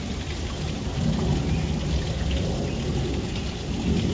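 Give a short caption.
Small waterfall trickling and splashing steadily down a rock face into a shallow pool.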